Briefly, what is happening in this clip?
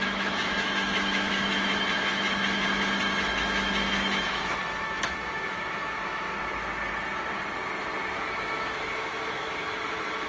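Huron MU 55 milling machine running.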